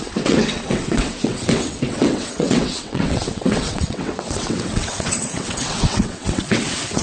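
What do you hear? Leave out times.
Footsteps of two people going down stairs and walking across a hard floor.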